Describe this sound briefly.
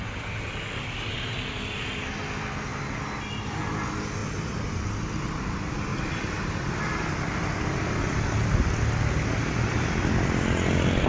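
Road traffic.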